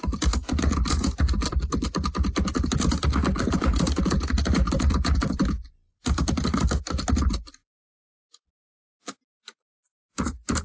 Typing (HP laptop)
Me typing on the keyboard of this very laptop from which I am uploading this sound. Recorded with HQ Recorder for the iPhone.
typing, keys, office, computer, tech, messaging, key, text, keyboard, pc, Lenovo, technology, message